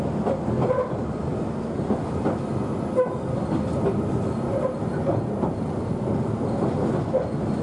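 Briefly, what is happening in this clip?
Queensland Rail 2000 class diesel rail motor running along narrow-gauge track, heard from inside its cab.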